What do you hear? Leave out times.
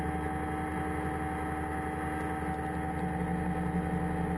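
Powered parachute's engine and propeller running steadily at cruise power, heard from close up on the airframe. The pitch holds constant throughout.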